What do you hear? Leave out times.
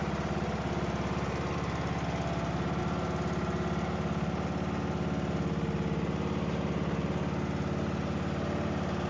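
Briggs & Stratton engine of a Craftsman LT2000 lawn tractor running steadily.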